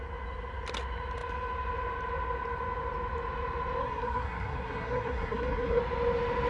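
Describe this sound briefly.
Five GE diesel-electric freight locomotives working hard up a steep grade with a long, heavily loaded train, approaching and passing.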